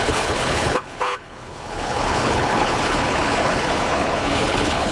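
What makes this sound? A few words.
car horn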